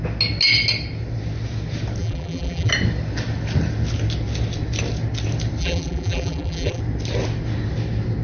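A metal spoon clinks sharply against a glass relish jar twice, about half a second in. Then a fork mashes and stirs egg yolks and relish in a glass pie plate, with soft mashing and many light clicks and scrapes of the fork on the glass.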